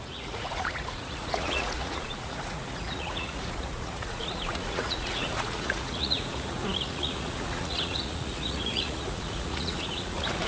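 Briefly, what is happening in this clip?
Outdoor nature ambience.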